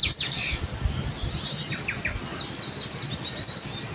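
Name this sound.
bird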